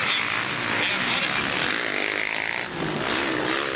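Motocross bike engine revving, its pitch rising and falling with the throttle, with a long climbing rev about two seconds in.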